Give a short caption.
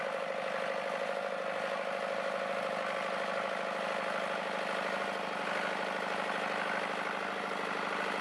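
DT-75 crawler tractor's diesel engine running steadily under load as its blade pushes through deep snow.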